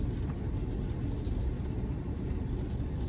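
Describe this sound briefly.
Steady low rumble of cabin noise inside an Airbus A330 airliner, the engines and airframe droning evenly with no sharp events.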